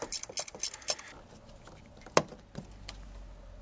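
15 mm wrench tightening an engine-mount bolt, metal on metal: a quick run of light clicks for about the first second, then a single sharper click about halfway through.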